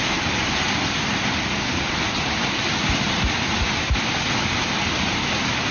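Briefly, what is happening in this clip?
Steady rain, an even hiss that never changes in level.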